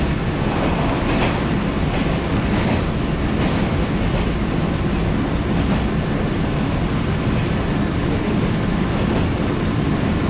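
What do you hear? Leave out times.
Inside a JR West 113 series electric train: the steady rumble of wheels and running gear on the rails as it pulls into a station.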